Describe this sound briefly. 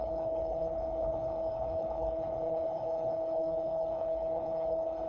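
Steady electrical hum of a few tones from a digitised Gauge 1 model of the SNCF 2D2 electric locomotive, freshly serviced and standing still.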